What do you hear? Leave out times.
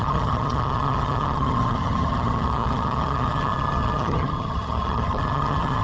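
Grapple truck's engine and hydraulic loader running steadily under load while the grapple is worked by hand levers, with a steady hum whose pitch shifts now and then.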